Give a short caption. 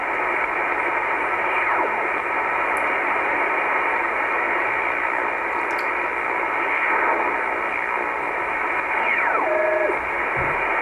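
Icom IC-R8500 shortwave receiver in upper sideband giving out a steady hiss of band noise as it is tuned up through the 19 MHz band, with a few brief whistles sliding in pitch as the dial passes. No stations come through: a quiet, empty stretch of the band.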